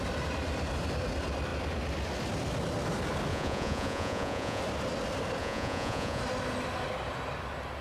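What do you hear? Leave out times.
Freight train cars rolling past close by.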